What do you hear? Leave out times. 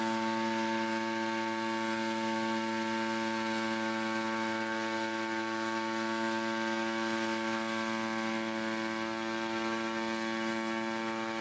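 Gas-engine hybrid pentacopter hovering: a steady engine and propeller hum with a constant pitch.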